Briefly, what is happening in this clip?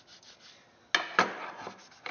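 A cloth rag rubbing metal oil filter pliers in faint quick strokes.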